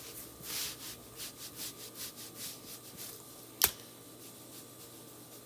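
Paintbrush dabbing and stroking paint onto small cutout pieces: faint, repeated short scratchy strokes, with one sharp click a little after three and a half seconds in.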